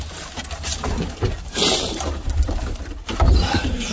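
Domestic pigeons cooing low in a loft, with a short rustle about two seconds in and one sharp knock near the end.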